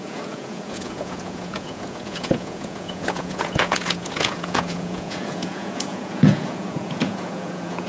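Sparse light clicks and taps from a clear acrylic stamping block and rubber stamp being handled and set down on a cutting mat. The sharpest knocks come about three and a half seconds in and again about six seconds in.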